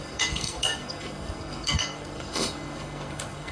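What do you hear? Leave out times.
Metal forks and spoons clinking and scraping on ceramic plates as people eat.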